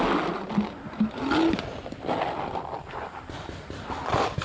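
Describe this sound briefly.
Paintball gunfire: a scatter of sharp, irregular pops and knocks.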